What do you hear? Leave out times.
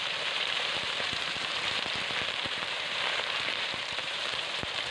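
Small turmeric-coated fish frying in hot oil in a wok: a loud, dense sizzle full of crackling and spitting.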